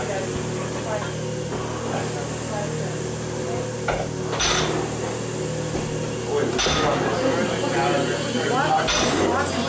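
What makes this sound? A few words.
gym equipment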